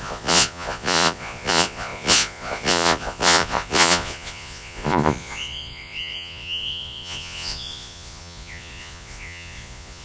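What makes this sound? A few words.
bird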